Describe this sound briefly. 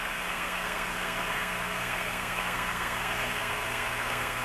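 Steady hiss with a low hum on the Apollo 8 air-to-ground radio channel: an open line carrying only static.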